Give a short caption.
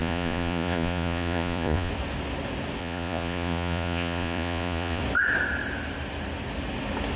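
Getting out of a parked car: a steady low hum inside the car gives way to the steady noise of a parking garage as the door opens.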